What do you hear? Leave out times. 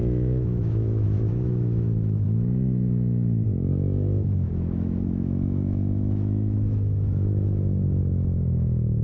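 Yamaha motorcycle engine pulling through the gears, its pitch rising and falling again and again as the rider accelerates, rolls off on the engine and shifts.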